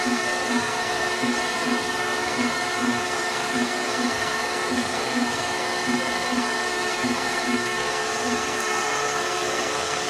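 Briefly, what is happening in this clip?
1994 Bridgeport EZ Path CNC lathe running its demo program.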